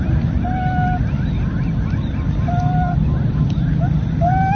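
Baby macaque calling: three short, steady-pitched coos about a second apart, the last one rising a little at its start. A steady high insect buzz and faint chirps run underneath.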